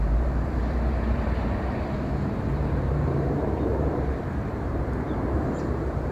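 Boeing 737-700's CFM56 turbofan engines heard from the ground as the jet flies past on approach: a low, steady rumble that swells slightly midway.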